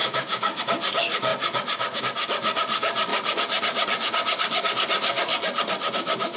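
Hand saw cutting into a cricket ball's genuine leather cover, steady rapid back-and-forth strokes throughout.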